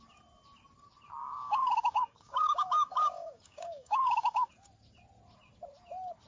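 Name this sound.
dove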